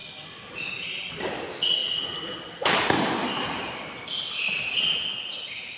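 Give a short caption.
Badminton rally in a reverberant indoor hall: sharp racket strikes on the shuttlecock at irregular intervals, with voices in the background.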